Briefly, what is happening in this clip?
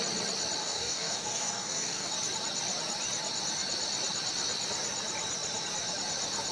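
Crickets chirping in a steady chorus: a continuous high trill with a fast, even pulse.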